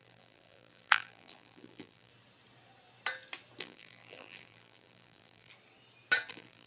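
Handling sounds as raw tuna jaw is worked with minced garlic in a basin: a few sharp knocks and clicks, the loudest about a second in and near the end, over a faint low hum.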